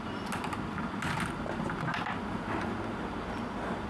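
Laptop keyboard being pried out of its frame and lifted: sharp plastic clicks and rattling keys, clustered about half a second in, with a couple more near the end.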